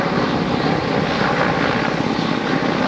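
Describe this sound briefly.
Firefighting helicopter carrying a slung water bucket.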